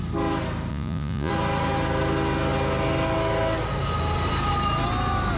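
CSX freight locomotive's air horn sounding a short blast, then a long blast that stops about three and a half seconds in: the closing short-and-long of the grade-crossing signal. Under it the diesel locomotive rumbles as it passes.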